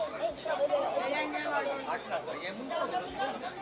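Chatter: several children's voices talking over one another.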